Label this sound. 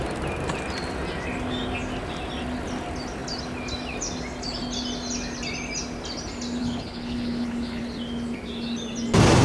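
diesel locomotive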